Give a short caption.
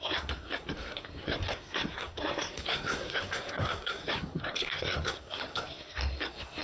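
Close-miked mouth sounds of someone eating braised kimchi with rice: wet chewing and crunching, with quick, irregular clicks and smacks.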